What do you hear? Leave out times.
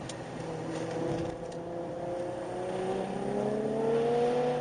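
Car engine heard from inside a following car's cabin, pitch rising and falling through the bends.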